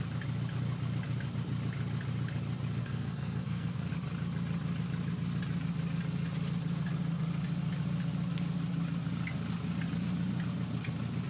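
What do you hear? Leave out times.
Ford Zetec four-cylinder engine idling steadily.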